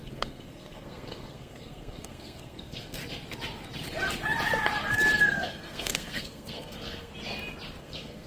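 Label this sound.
rooster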